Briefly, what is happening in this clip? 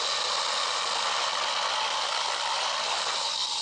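A carbide turning tool cutting inside a spinning wooden box on a wood lathe: a steady scraping hiss as the cracked wood comes off as dust rather than shavings.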